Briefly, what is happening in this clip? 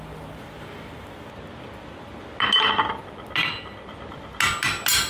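A single hammer blow on a hot punch driven into a red-hot steel bar on the anvil, ringing briefly.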